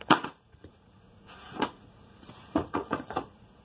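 A handful of sharp knocks and clatters from objects being handled and set down: the loudest about a third of a second in, another near the middle, then a quick run of lighter taps near the end.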